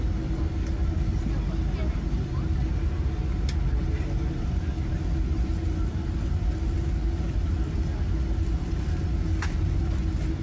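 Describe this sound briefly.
Cabin sound of a Boeing 787-8 taxiing after landing: the steady low rumble of its GEnx-1B engines at idle and the airframe rolling over the taxiway, with a steady hum and a few faint clicks.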